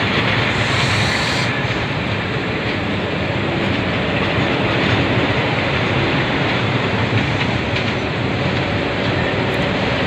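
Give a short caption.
Passenger coaches of a departing express train rolling past.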